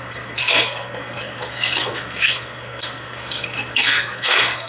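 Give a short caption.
Foil trading-card pack wrappers being torn open and crinkled by hand.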